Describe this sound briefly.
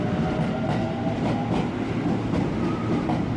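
JR 205-series electric commuter train pulling out along the platform, its cars rolling past with a continuous run of wheel clacks over the rail joints.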